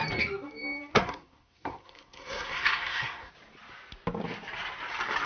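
A bread peel scraping and knocking on the hearth of a stone bread oven as loaves are slid in: a few sharp knocks and two longer scrapes, the second near the end.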